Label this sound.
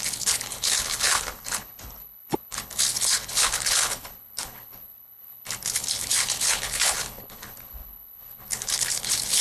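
card pack wrapper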